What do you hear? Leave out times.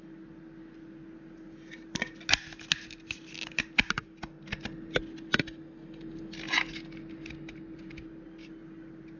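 Hard plastic clicking and clattering in short bursts as inline skate wheels and a clear moulded plastic piece are handled and knocked together, over a steady low hum.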